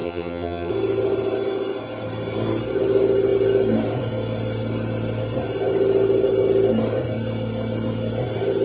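CNC milling machine engraving aluminium with a fine engraving bit: the spindle runs with a steady high whine over a low hum, and the machine's sound swells louder and falls back about every two to three seconds as the cutter works through the engraving passes.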